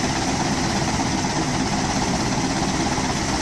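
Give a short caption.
Kaman K-MAX intermeshing-rotor helicopter running on the ground before liftoff. Its single Honeywell T53 turboshaft engine and turning rotors make a loud, steady sound that does not change.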